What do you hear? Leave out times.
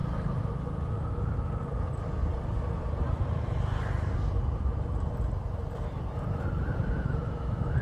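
Motorcycle engine running under way.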